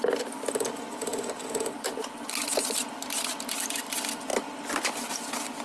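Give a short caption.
Light clinks and taps of small steel lathe parts being handled and set down, scattered and irregular.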